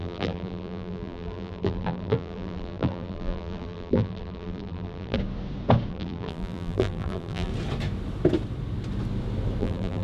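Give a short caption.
Scattered, irregular knocks and scuffs of footsteps and handling as someone moves over broken plaster and rubble, over a steady low hum.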